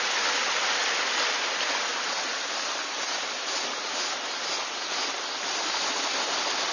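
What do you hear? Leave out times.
Chorus of cicadas.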